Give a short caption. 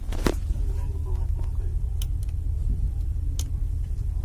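Steady low rumble of an Indian Railways Duronto Express passenger train running, heard from inside an AC coach cabin. Five sharp clicks and knocks come over it.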